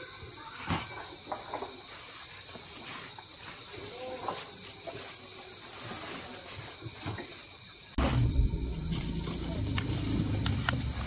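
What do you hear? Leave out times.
Steady high-pitched drone of an insect chorus, with scattered clicks and rustles.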